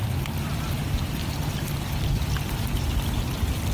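Steady low rumble with a few faint ticks, picked up by a phone microphone clipped to a belt.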